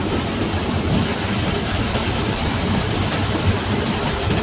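Steady rain and road noise inside the cab of a Suzuki New Carry pickup driving in heavy rain: rain on the roof and windscreen mixed with the engine and the hiss of tyres on the wet road.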